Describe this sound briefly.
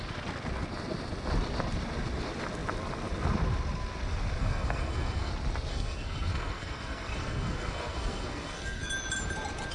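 Enduro motorcycle engine running at low speed, with a low rumble of wind and rough track.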